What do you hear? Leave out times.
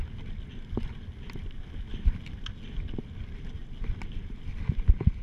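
Mountain bike riding fast over a bumpy forest dirt track: a steady low rumble of tyres and wind, with frequent sharp clicks and knocks as the bike rattles over bumps.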